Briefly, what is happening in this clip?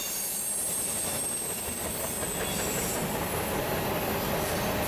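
Freight cars of a long mixed freight train rolling past at speed: a steady loud rumble and clatter of steel wheels on rail, with thin high squeals from the wheels coming and going.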